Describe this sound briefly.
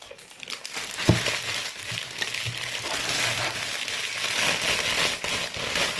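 Crinkling and rustling of a large printed wrapper being pulled off a chocolate Easter egg.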